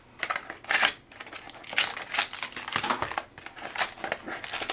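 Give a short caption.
Hands opening a 2023 Topps Museum Collection trading-card box and its cardboard pack: packaging crinkling and rustling in irregular bursts, with scattered clicks as the pack is opened and the cards slid out.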